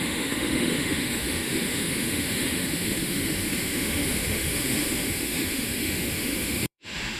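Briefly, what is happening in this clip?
Steady, even roar of a large waterfall, Birthi Falls.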